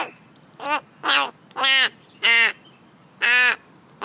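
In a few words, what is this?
crow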